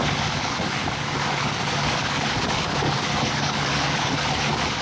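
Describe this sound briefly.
Motorboat running at speed: a steady low engine hum under a constant rush of water and wind.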